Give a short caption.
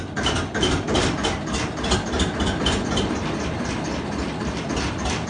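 Gmeinder field-railway locomotive's two-cylinder engine being hand-cranked.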